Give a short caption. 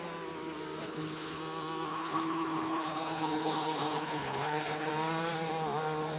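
Twin electric motors of a Genesis RC racing boat on a 6S battery pack, running at speed with a steady high whine.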